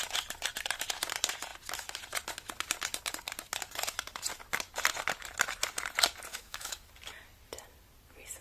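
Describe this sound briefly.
Long fake nails tapping and scratching on a cardboard box of press-on nails with a clear plastic window, giving a dense, irregular run of clicks, scratches and crinkles with a few brief pauses.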